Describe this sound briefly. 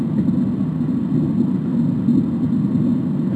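Steady low rushing rumble of simulated water flowing into the tank in the Factory I/O process simulator, with the tank's fill valve partly open.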